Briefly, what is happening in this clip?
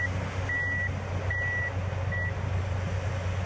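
Heavy construction machinery, a piling rig and an excavator, running with a steady deep engine drone.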